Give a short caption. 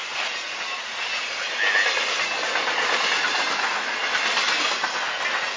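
Intermodal freight train cars rolling past at speed: a steady rumble of steel wheels on rail with a clickety-clack of wheels over rail joints, swelling louder now and then.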